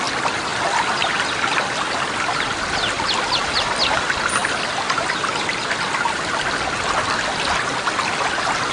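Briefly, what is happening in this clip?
Outdoor waterside ambience: a steady wash of water-like noise, with birds chirping now and then and short, rapid ticking trills.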